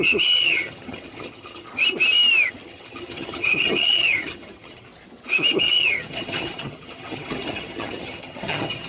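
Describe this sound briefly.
A keeper's call-in signal to bring pigeons down into the loft.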